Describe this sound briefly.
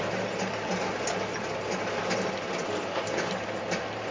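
Kubota MZ755 tractor's diesel engine running steadily while driving on the road, heard inside the cab, with a constant drone and a stream of small rattling clicks from the cab.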